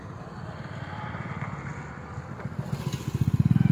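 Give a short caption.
A small engine running close by.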